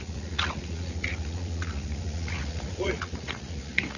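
Footsteps on brick paving, soft knocks about every half second, over a steady low rumble; a brief voice call comes near the end.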